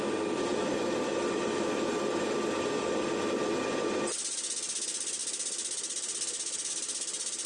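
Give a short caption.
Air-assisted 20-ton hydraulic bottle jack's air pump running as the press works hot steel.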